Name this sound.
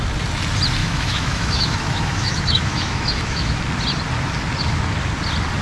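bird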